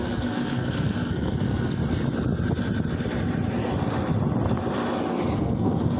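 Pakistan Railways diesel locomotive passing close by: the engine runs at a steady, loud drone over the rumble of wheels on the rails.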